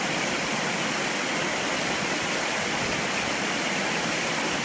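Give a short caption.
Floodwater runoff rushing steadily over a roadway, a continuous even rush of water.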